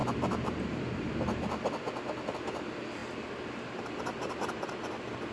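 A coin scratching the coating off a paper lottery scratch-off ticket: a quick, continuous run of short rasping strokes.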